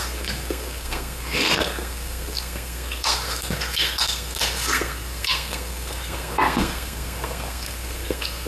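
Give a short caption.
Boiled blue crab being cracked and picked apart by hand and eaten: irregular sharp cracks and clicks of shell breaking, mixed with chewing.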